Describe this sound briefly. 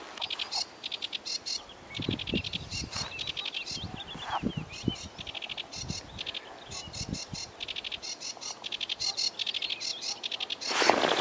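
Small birds singing in the reeds: short, rapid, high trills repeated over and over.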